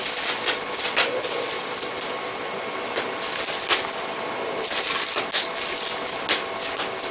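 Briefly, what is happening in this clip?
Thin plastic film crinkling and crackling in irregular bursts, with sharp crackles, as a cat chews and tugs at it with its mouth.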